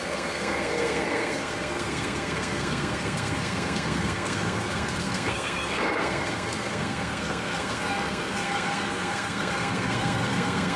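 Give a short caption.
Tormach CNC lathe drilling a hole with a large drill under flood coolant: coolant spraying and splashing against the enclosure window over steady machine tones from the spindle.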